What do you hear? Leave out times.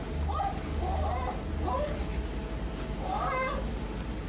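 Dog whining in short high-pitched cries while its leg is being bandaged.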